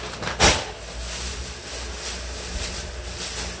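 Handling noise as groceries are moved about: a sharp bump about half a second in, then steady rustling.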